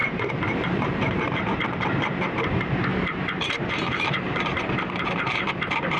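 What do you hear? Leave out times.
An engine running steadily with a fast, dense clatter.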